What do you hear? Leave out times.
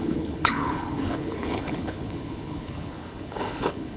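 People eating at close range: chewing.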